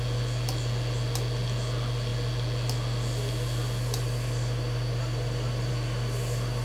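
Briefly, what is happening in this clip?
Steady low hum with a faint high whine, the loudest thing throughout, with a few scattered faint clicks of a computer mouse.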